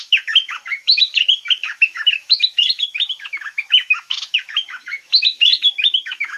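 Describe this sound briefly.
Stripe-throated bulbul singing.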